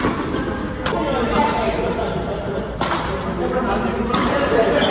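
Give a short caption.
Badminton rackets striking a shuttlecock in a doubles rally.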